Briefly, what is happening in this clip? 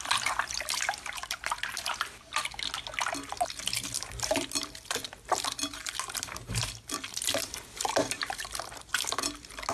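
Hands squeezing and stretching slime, making sticky wet clicks and pops.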